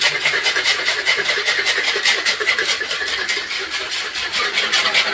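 Ice rattling inside a stainless steel cocktail shaker being shaken in a quick, even rhythm of about six strokes a second.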